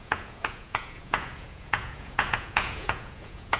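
Chalk tapping and clicking against a blackboard while words are written, a string of sharp, irregularly spaced taps about two or three a second over faint room hiss.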